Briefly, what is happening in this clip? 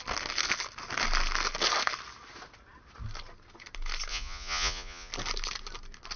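Plastic trading-card pack wrappers being torn open and crinkled in two spells.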